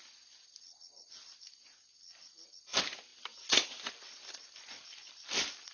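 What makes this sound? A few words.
machete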